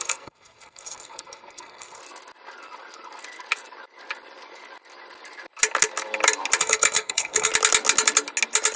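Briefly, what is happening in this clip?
Kitchen preparation sounds: scattered handling noises.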